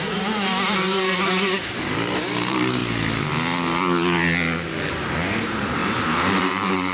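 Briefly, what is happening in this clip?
Motocross bikes accelerating through a corner one after another, each engine revving up and falling away as it passes, about five passes in all.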